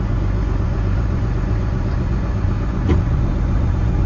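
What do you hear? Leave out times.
Ford TW5 tractor's turbocharged six-cylinder diesel engine running steadily, heard from inside the cab, its drone swelling under load a few times. A few short sharp knocks and rattles come through over it.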